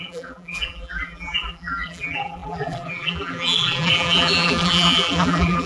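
Yellow-vented bulbul (trucukan) calling: a run of short chirping notes, scattered at first, then denser and louder about two-thirds of the way in, with a low hum coming up underneath.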